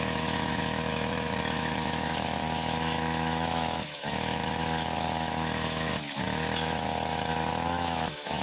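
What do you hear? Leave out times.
Backpack brushcutter engine running at high speed as its sharpened blade cuts grass.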